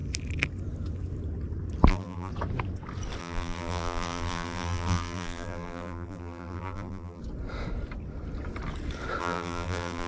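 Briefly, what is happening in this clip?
Steady low wind rumble and sloshing sea water, with a spinning reel being cranked as a fish is played and scattered small handling clicks.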